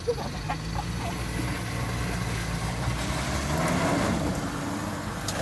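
Off-road 4x4 SUV engine running steadily, then revving up with a rising note about three and a half seconds in, together with a rush of noise, as the vehicle strains on the obstacle.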